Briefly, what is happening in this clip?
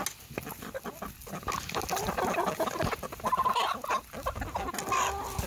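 A flock of hens clucking as they feed.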